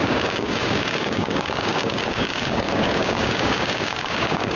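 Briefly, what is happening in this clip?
Many fireworks and firecrackers going off at once: a dense, unbroken crackle of bangs.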